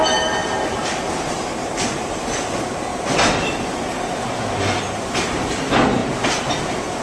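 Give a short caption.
Passenger train rolling along, heard from an open-air coach: a steady rumble with irregular clicks and clacks of the wheels over rail joints.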